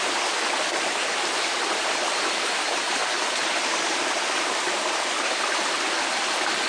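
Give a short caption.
Steady rush of water from a shallow rocky stream.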